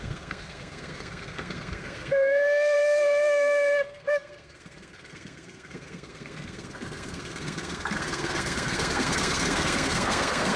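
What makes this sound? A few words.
steam train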